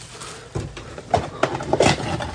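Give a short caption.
Cardboard trading-card mega box being torn open by hand, with rustling and crinkling of the packaging as the packs inside are pulled out.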